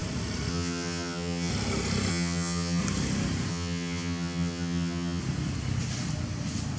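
Steady low background rumble with a faint hiss and a few soft clicks.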